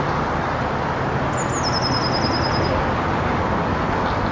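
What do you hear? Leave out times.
Steady outdoor background rumble with a low hum.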